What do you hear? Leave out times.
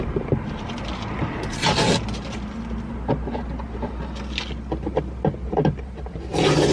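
Masking tape being peeled off a car's plastic centre console and crumpled in the hand.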